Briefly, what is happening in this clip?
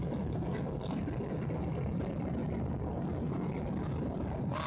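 Steady, loud roar of a jet airliner's engines and rushing air heard inside the passenger cabin during the climb.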